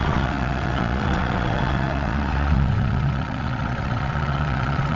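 Kubota M6040SU tractor's four-cylinder diesel engine working under load as it pushes a combine harvester stuck in mud, its revs dipping briefly about three seconds in.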